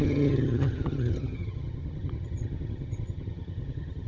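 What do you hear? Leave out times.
Honda Africa Twin's parallel-twin engine being ridden off-road, its revs rising and falling again and again with the throttle.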